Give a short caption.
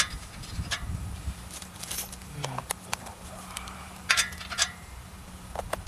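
A wrench clicking and clinking against the bolts and brackets of a metal solar tracker frame as it is worked, in scattered short metallic taps.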